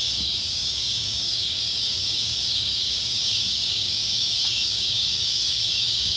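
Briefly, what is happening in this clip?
Scissor-grinder cicadas (Neotibicen pruinosus) and swamp cicadas (Neotibicen tibicen) calling together: a steady, high-pitched buzz with an even pulsing rhythm.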